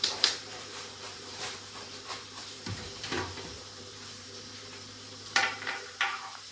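Kitchen cabinet being handled: a few sharp clicks and knocks, with a dull thump about two and a half seconds in as the lower cupboard door under the sink swings open, and three more light clicks near the end. A faint steady hum runs underneath.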